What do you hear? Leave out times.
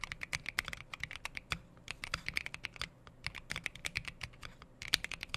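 Fast typing on a compact mechanical keyboard fitted with Honey Milk XDA-profile keycaps: a dense, continuous run of clacking keystrokes, broken by a few brief pauses.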